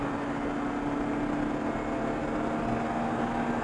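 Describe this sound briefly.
Race car's engine heard from inside the cockpit, running hard on track. Its pitch climbs steadily and drops sharply at each gear change, several times over.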